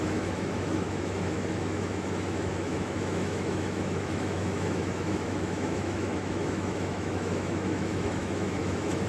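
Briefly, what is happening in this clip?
Steady background hum and hiss of a room, like a running fan or air conditioner.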